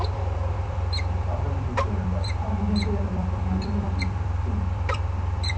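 Steady low electrical mains hum from the webcam's microphone line, with scattered short sharp clicks and ticks.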